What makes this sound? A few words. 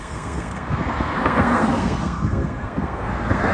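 passing car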